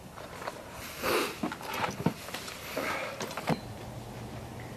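Camping gear being handled during pack-up: a few scattered knocks and clicks with brushes of rustling. A low steady hum comes in about two-thirds of the way through.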